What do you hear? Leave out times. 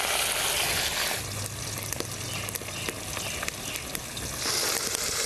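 Pangas fish steaks frying in hot mustard oil in a kadai.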